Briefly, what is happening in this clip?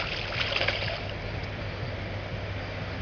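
Wind rumbling on the microphone, a steady low buffeting.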